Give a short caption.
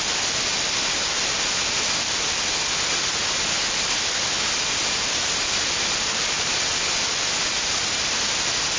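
Loud, steady hiss of static, strongest in the high frequencies, with no breaks or other events: the noise of a corrupted stretch of recording.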